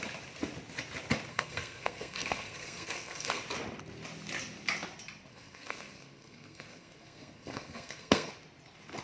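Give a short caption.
Cardboard and clear plastic packing film crinkling and crackling as a parcel is cut open with scissors and pulled apart, in irregular rustles with sharp snaps and clicks.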